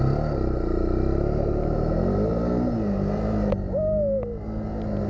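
Small ATV engine running under throttle as the quad rides along a dirt trail, its pitch rising and falling several times as the gas is worked. A brief falling whistle-like tone sounds about three and a half seconds in.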